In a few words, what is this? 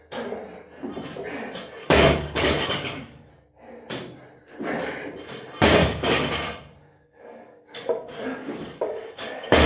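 barbell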